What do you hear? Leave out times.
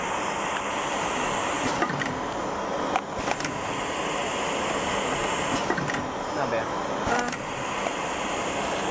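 Rotary tube filling and sealing machine running.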